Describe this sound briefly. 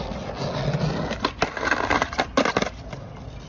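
Skateboard rolling on rough concrete with a steady rumble from its wheels.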